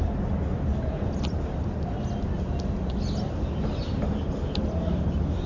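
Open-air beach ambience: a steady low rumble with faint, scattered bird chirps above it.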